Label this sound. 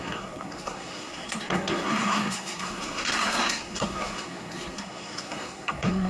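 spoon and pot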